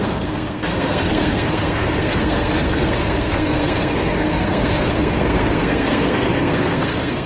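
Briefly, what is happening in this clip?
Empty freight gondola cars of a unit train rolling past close by: a steady, loud rumble of steel wheels on rail.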